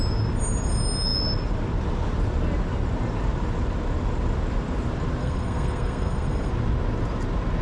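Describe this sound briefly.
Downtown street traffic heard from a bicycle: a steady low rumble of passing cars.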